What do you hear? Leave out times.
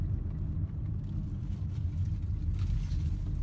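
Steady low road and engine rumble inside the cabin of a 2019 Volkswagen Atlas SEL with the V6, driving along. A faint engine hum rises and falls a little as the speed changes.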